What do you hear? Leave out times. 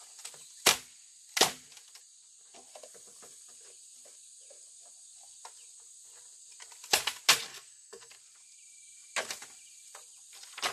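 Steady high-pitched insect chirring with irregular sharp knocks and rustling from handwork over it, the knocks the loudest sounds.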